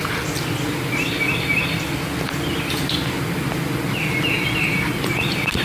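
Outdoor ambience: a steady low hum with birds chirping in short repeated series, and one sharp click near the end.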